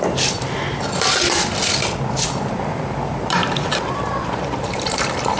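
Soaked basmati rice being tipped into a pot of boiling stock, with scattered clinks and scrapes of a metal utensil against the pot and one sharper clink about three seconds in.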